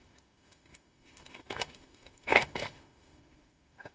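Foil wrapper of a Pokémon booster pack crinkling and tearing as fingers work it open, in a few short crackles a little before and after the middle; the rest is near silence.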